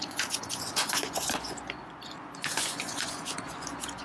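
Small pouch of silver vine being handled and opened: an irregular string of soft crinkles and small clicks.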